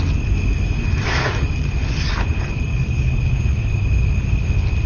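Crickets chirring steadily at night over a steady low hum, with a couple of faint soft scrapes about one and two seconds in.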